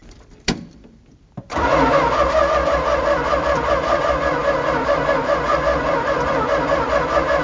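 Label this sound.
car engine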